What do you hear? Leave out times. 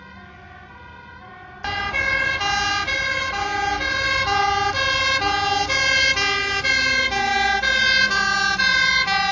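Fire engines passing with two-tone sirens wailing, their two pitches alternating over and over above diesel engine noise. The sirens fade as the trucks drive off.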